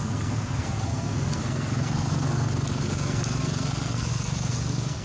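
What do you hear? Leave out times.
Steady low hum of an engine running.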